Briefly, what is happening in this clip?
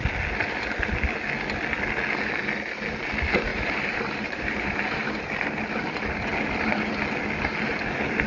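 Steady rolling noise of bicycles riding along the trail, with wind on the microphone.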